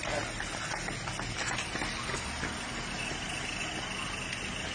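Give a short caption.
Outdoor street noise of road traffic.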